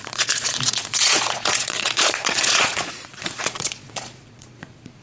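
Wrapper of a Panini Contenders football card pack crinkling and crackling as it is torn open and the cards are pulled out. It dies down about four seconds in.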